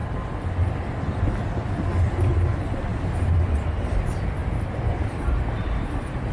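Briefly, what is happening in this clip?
City street ambience: indistinct voices of passers-by and traffic over a heavy, uneven low rumble.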